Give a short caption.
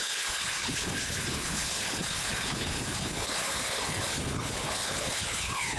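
Corded handheld electric power tool running on wooden deck boards with a steady whine.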